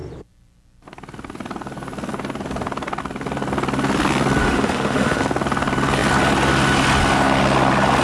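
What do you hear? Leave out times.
A helicopter flying in.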